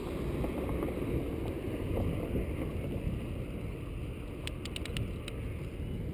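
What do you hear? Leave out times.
Wind buffeting the microphone with a low rumble from a bicycle rolling along pavement.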